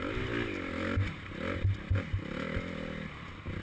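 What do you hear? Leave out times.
Dirt bike engine revving up and backing off over and over as it is ridden over rough trail, with frequent thumps and clatter from the bike hitting bumps.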